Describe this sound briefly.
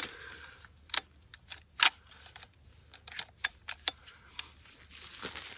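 Rustling of clothing and gear as a scoped rifle with a bipod is swung off the shoulder.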